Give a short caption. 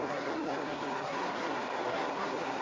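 Keikyu New 1000 series electric motor car with Mitsubishi IGBT-VVVF drive, running at speed and heard from inside the car: steady wheel-on-rail running noise.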